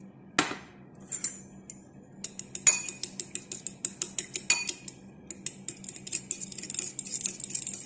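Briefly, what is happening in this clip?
Metal spoon beating eggs in a ceramic bowl.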